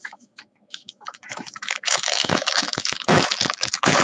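Trading-card pack wrapper being torn open and crinkled: a few light clicks at first, then a dense crackling rustle with sharp snaps over the last couple of seconds.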